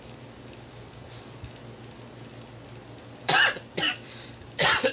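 A person coughing: four hard coughs in quick succession starting about three and a half seconds in, the last one longer and falling in pitch. A short click follows near the end.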